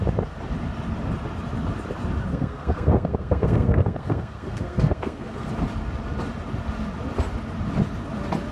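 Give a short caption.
Passenger train running, heard from on board.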